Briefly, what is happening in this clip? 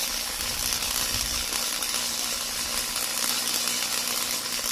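Harbor Freight Chicago Electric Flux 125 flux-core wire welder laying a bead.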